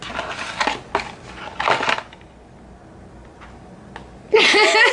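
A paper fast-food bag crinkling and rustling under a hand for about two seconds, then a woman's voice near the end.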